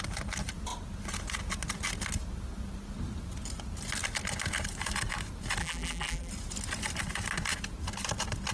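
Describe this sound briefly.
A gerbil gnawing on a cardboard paper-towel tube: rapid, crisp crunching clicks in bursts, broken by a few short pauses.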